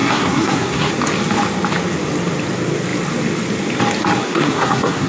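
Chopped coconut pieces frying in hot coconut oil: a steady bubbling sizzle with small crackles. A few light strokes of a wooden spatula against the pan come in the second half.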